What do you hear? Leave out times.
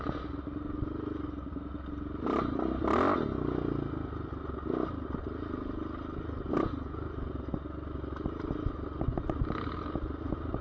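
An off-road vehicle's engine running steadily along a rocky dirt trail, with many short knocks and clatter from the bumpy ground.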